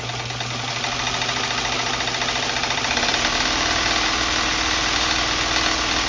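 Electric-driven Japanese class 15 sewing machine running steadily with no fabric under the foot: an even motor hum under the fast rhythm of the needle mechanism, growing a little louder about three seconds in. It has just been oiled and sounds better for it.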